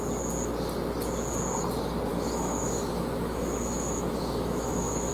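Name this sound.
chirp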